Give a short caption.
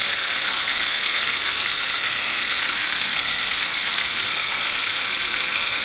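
H0-scale model freight train rolling along the track.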